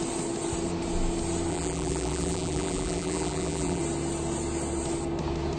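Paasche Talon airbrush spraying a very light tack coat of paint: a steady hiss of air and paint that stops near the end, over a constant low hum.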